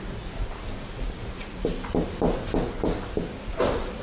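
Felt-tip marker writing on a whiteboard: after a quiet start, a quick run of short strokes and taps in the second half.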